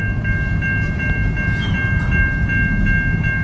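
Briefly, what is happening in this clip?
Double-stack container freight train rolling steadily through a level crossing, heard from inside a car.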